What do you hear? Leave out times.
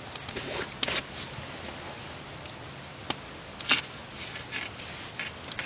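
An orange being peeled by hand: faint, scattered small snaps and squelches as the rind is torn, with a sharper click late on.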